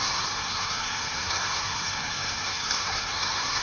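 Room tone: a steady low hum under a faint, even hiss.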